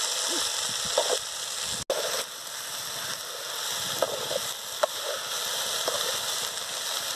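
Cluster beans sizzling as they cook in a large metal pan, with a steel ladle stirring and scraping now and then. The steady hiss breaks off briefly about two seconds in.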